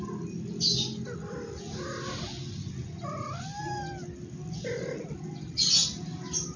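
Domestic cat meowing: a few short meows, one rising and falling in pitch just past the middle. Two short hissy bursts stand out, about a second in and near the end, the later one the loudest.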